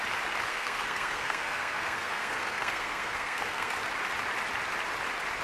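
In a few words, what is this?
audience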